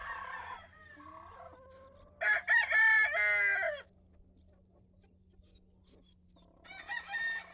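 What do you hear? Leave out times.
Roosters crowing several times.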